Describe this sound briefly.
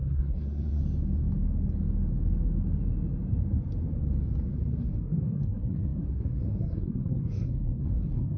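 Steady low rumble of a car driving, heard from inside the cabin: engine and tyre noise.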